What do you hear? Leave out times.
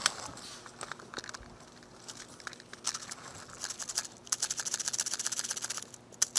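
Dry fallen leaves rustling and crunching close to the microphone as someone shifts about on the forest floor, in long irregular stretches of crackling with a couple of quieter gaps.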